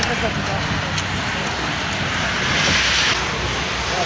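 An engine running steadily, most likely the petrol power unit driving the hydraulic rescue tool, under faint voices. A brief hiss comes about three seconds in.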